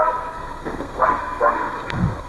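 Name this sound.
dog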